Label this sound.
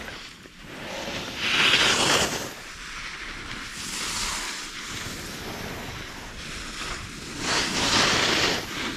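wind and skis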